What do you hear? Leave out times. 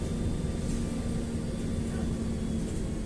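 LiAZ-4292.60 city bus heard from inside while it drives: a steady engine and road drone whose pitch climbs and drops several times as the bus speeds up and slows, with faint high whines coming and going.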